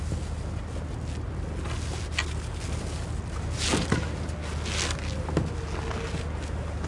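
Scattered rustles, scuffs and clicks of a person handling rope and moving about, the loudest cluster about four seconds in, over a low steady hum.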